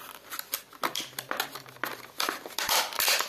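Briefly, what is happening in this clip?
Plastic blister packaging of a children's stamp set crinkling and crackling as it is handled and opened, with irregular sharp clicks of the plastic stamps and caps being pulled free.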